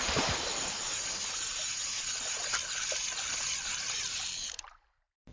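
Steady rush of flowing water, like a fast stream, that stops suddenly about four and a half seconds in.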